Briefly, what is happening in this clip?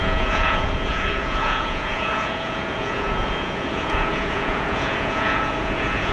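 Four Rolls-Royce Trent 500 turbofans of an Airbus A340-600 taxiing at low thrust: a steady jet whine with several held tones over a low rumble.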